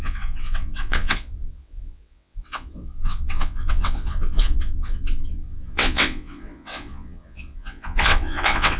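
Sharp plastic clicks and knocks from a laptop's plastic bottom cover being handled and pressed onto the chassis. The clicks come irregularly, with a brief lull about a third of the way in and the loudest snaps near the end.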